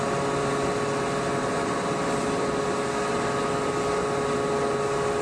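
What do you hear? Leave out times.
Large hydraulic forging press running through a slow pressing stroke. It makes a steady droning whine with a few fixed tones, as from its hydraulic pump and motors, holding at an even level throughout.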